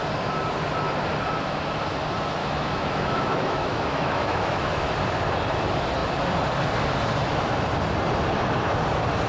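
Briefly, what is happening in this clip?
British Airways Boeing 787-9's Rolls-Royce Trent 1000 turbofans at takeoff thrust: steady jet engine noise through the takeoff roll and liftoff.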